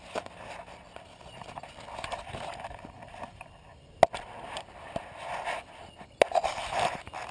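Footsteps on pavement and jacket fabric rubbing against a body-worn camera, with two sharp knocks, a little past halfway and again later.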